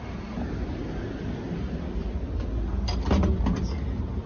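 Steady low rumble of vehicle traffic, with one sharp knock about three seconds in.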